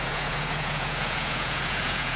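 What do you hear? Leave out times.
Snowplow trucks driving through slush on a snowy road: engine running under a loud rushing hiss of tyres and plow in the slush.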